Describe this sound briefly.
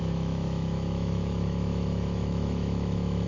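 Sail F 2.5 single-cylinder four-stroke outboard motor (a Yamaha F 2.5 clone) running steadily, driving an inflatable boat.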